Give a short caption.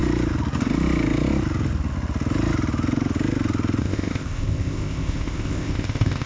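Dirt bike engine heard up close from the rider's own bike, running continuously on a trail ride and revving up and down with the throttle.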